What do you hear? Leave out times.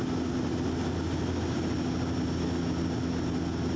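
Steady cabin drone of a Bombardier DHC-8 Q400's Pratt & Whitney Canada PW150A turboprop engines and six-bladed propellers in flight, heard from inside the cabin beside the propeller: a deep even hum with a steady low propeller tone and a faint high whine over it.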